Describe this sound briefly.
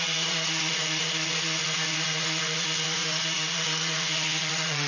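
Makita random orbital sander running steadily against a steel hammer head, sanding the rusty, pitted metal smooth.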